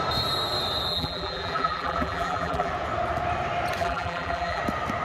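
Basketballs bouncing on the court, a few scattered knocks over the steady, echoing din of a large gym, with some thin high tones held for a second or two.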